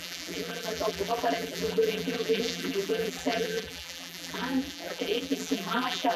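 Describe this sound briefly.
Breaded sea bream fillets sizzling steadily as they shallow-fry in a little oil in a nonstick pan, browned and ready.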